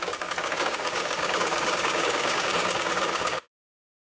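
Black domestic sewing machine stitching a seam through cotton fabric, its needle running in a rapid, even ticking rhythm. It cuts off suddenly about three and a half seconds in.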